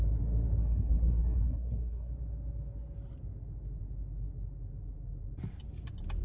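Inside a moving car's cabin: a steady low rumble of road and engine noise while driving slowly through city streets. The rumble eases for a few seconds, then a run of sharp clicks and knocks comes in near the end as the rumble swells again.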